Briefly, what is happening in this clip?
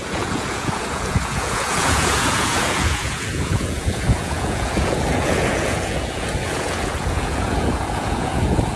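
Small waves washing in over a sandy beach at the water's edge.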